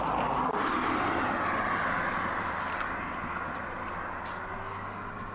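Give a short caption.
A road vehicle passing close by on the bridge.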